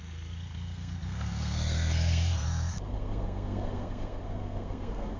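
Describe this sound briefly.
Benelli TRK 502X parallel-twin motorcycle engine running as the bike pulls away and rides closer, growing louder.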